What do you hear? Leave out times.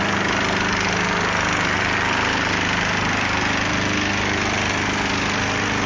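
Pezzolato PTH 1000/1000 E drum wood chipper, driven by a 250 kW electric motor, running steadily under load as its toothed feed roller draws in sawmill slabs and edgings to be chipped.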